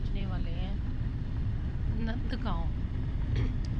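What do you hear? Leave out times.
Steady low road and engine rumble of a moving car heard from inside the cabin, with voices talking on and off over it.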